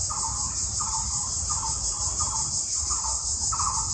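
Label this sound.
insects and bird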